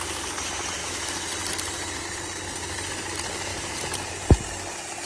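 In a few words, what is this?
RC bulldozer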